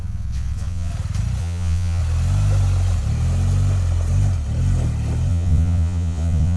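BMW GS adventure motorcycle's engine revving up and down in low gear as it pushes through a shallow creek crossing, louder from about a second in, with water splashing around the wheels.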